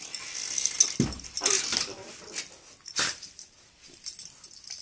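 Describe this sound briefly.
Two dogs play-fighting, mouthing and biting at each other: scuffling and breathy dog noises in bursts.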